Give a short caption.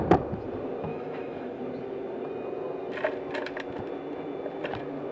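Scale RC Komatsu WA600 wheel loader's hydraulics running with a steady whine as it lifts and tips a bucket of topsoil.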